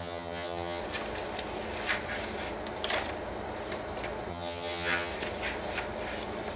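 Paper pages of a handmade junk journal being turned and handled: soft rustling and swishing with a few sharp crackles, the loudest about three seconds in.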